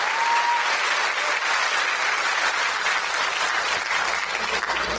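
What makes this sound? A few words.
applause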